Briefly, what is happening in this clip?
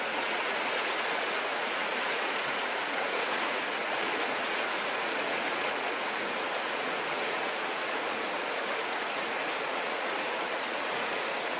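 Fast-flowing river current rushing steadily.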